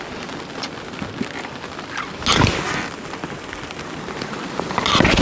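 Steady rushing noise of wind and water around a sailboat running under sail, with two louder whooshing surges about two and a half and five seconds in.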